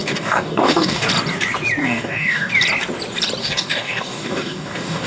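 Small birds chirping, a few short twittering calls one and a half to two and a half seconds in, over steady outdoor background noise, with a couple of short knocks about half a second in.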